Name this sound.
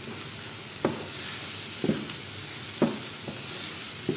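frying food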